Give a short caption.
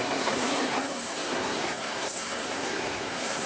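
Double-stack container cars of a BNSF freight train rolling past close by: a steady, loud noise of steel wheels on rail.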